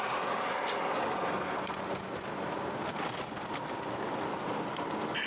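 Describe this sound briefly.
Car rolling slowly along a gravel road.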